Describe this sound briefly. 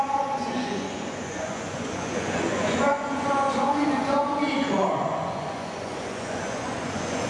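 A pack of 1/10 scale electric RC race cars running on a carpet track.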